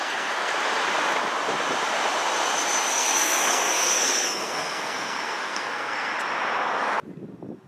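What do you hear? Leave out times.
High Speed Train with Class 43 diesel power cars passing close by at speed: steady engine and wheel noise.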